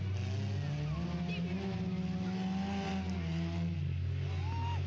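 Loud engines of racing vehicles running hard, the pitch rising and falling as they rev.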